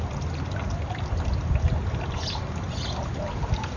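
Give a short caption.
Small fountain birdbath's water bubbling up through the top terracotta pot and trickling steadily into the basin, with a few short high chirps now and then.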